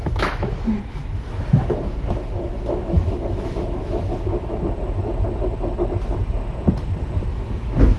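A few sharp knocks and clatters, like a cupboard or door being handled, then a steady low rumble, with more knocks near the end.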